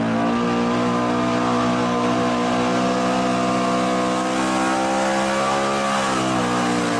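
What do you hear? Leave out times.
Gas-engined pulling pickup truck running at full throttle under heavy load as it drags a weight-transfer sled.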